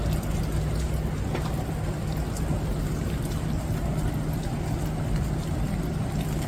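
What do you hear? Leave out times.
Steady rain falling on the leaves of a shrub, with a few sharper taps of drops landing close by and a steady low hum underneath.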